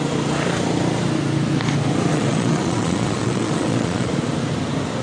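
Steady low rumble of a motor vehicle engine running nearby, with a single faint click about two seconds in.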